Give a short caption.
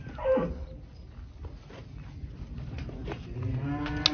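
Young calves mooing.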